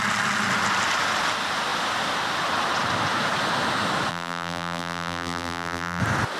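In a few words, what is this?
wind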